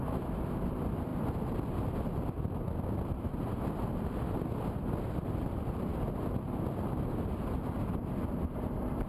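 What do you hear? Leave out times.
A 50cc moped's small engine running steadily at cruising speed, mixed with a dense, steady rush of wind noise on the onboard microphone.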